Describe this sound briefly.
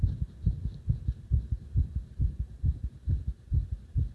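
A human heart beating under compression, which the title presents as a heart close to stopping.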